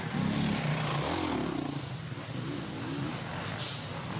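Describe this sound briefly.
Dirt bike engines revving hard under load on a hill climb, the pitch rising and falling over and over with throttle and gear changes. At times two bikes run at once.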